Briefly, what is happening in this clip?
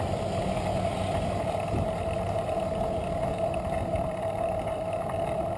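Steady wind rush and road noise on the microphone of a camera riding on a moving bicycle, with a constant whirring hum underneath.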